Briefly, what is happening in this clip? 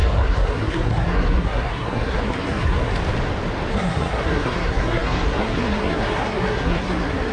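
Riding noise picked up by a GoPro on a moving bicycle: wind rushing over the microphone with tyre rumble and a few small knocks.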